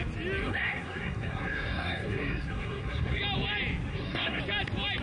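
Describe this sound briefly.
Distant voices of players and spectators calling and chattering across an open field, many short overlapping shouts, over a steady low background rumble.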